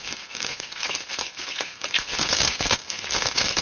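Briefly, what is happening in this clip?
Loose cassette tape ribbon crinkling and rustling as it is handled and packed into a clear plastic bowl mold, with plastic containers clicking against one another.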